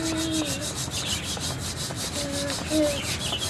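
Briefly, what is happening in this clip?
Wooden rolling pin rolling paratha dough on a steel chakla board, a steady back-and-forth rubbing and scraping.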